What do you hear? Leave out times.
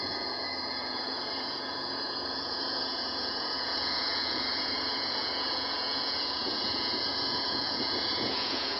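Steady running noise of an open-sided passenger vehicle on a road: engine, body rattle and rushing air.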